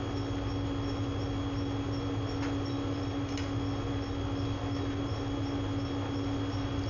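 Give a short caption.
Steady hum of a running room air conditioner.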